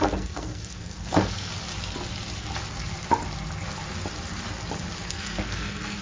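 Marinated chicken pieces sizzling as they go into a hot nonstick pan of fried onion masala, stirred with a wooden spatula scraping the pan. A steady sizzle, broken by a few sharp knocks of utensils against the pan.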